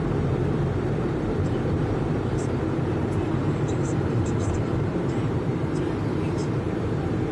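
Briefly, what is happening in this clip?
Steady engine and road noise inside a car's cabin as it drives in slow city traffic.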